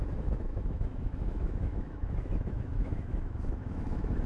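Wind rushing over the microphone while riding, with the Royal Enfield Himalayan's 411 cc single-cylinder, air-cooled engine running underneath as a steady low rumble.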